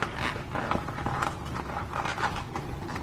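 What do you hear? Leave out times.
Irregular rustling, crinkling and light clicks of food packaging and aluminium foil being handled, over a low steady hum.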